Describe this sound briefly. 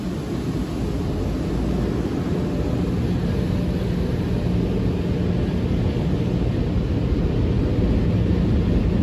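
Automatic tunnel car wash heard from inside the car: water spraying and running over the body and windshield.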